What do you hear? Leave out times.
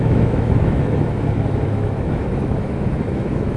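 1999 Honda Deauville NT650V's V-twin engine running under a rider on the move, with wind and road rush.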